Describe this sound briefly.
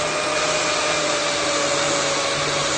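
Angle grinder fitted with a wire wheel spinning up and running at speed.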